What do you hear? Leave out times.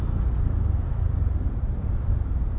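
Honda motorcycle ridden slowly along a street, its engine running steadily under a low, continuous rumble of wind on the microphone.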